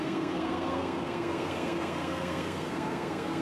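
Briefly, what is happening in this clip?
Doosan DX225LCA crawler excavator's diesel engine running steadily under working load as it scoops and swings its loaded boom.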